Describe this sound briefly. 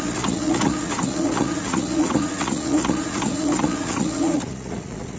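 Epson XP-series inkjet printer printing a page: the print-head carriage shuttles back and forth in fast, rhythmic passes.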